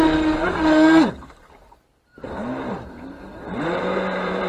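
Small RC speedboat's electric motor whining at speed; about a second in, its pitch drops and it cuts out, then after a brief silence it blips twice and winds back up to a steady whine.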